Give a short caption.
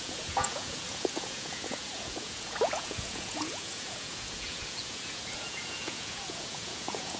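Animal calls.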